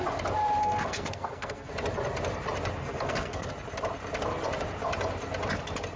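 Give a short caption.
Waterloo Boy hit-and-miss stationary gas engine running, making a rapid, irregular clatter of sharp clicks and knocks over a low rumble.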